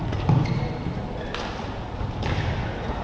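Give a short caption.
Badminton rackets striking a shuttlecock in a rally.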